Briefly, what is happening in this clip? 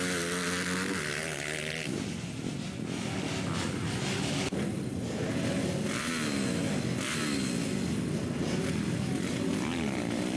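Motocross dirt bikes revving hard as they ride the dirt track, the engine pitch rising and falling over and over as they accelerate and pass, with a change of bike several times.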